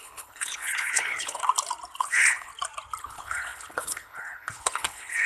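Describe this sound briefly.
A flock of domestic pigeons pecking grain off a hard yard floor: many quick, light clicking taps. A few short bird chirps come in now and then.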